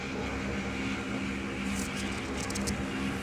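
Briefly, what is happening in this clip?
Steady mechanical hum over a background of noise.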